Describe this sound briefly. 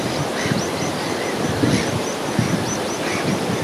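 Many birds calling in short, high, repeated notes over a steady hiss of lapping water.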